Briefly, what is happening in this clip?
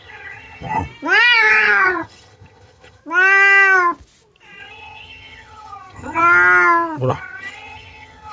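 Agitated cat restrained in a mesh net, yowling over and over.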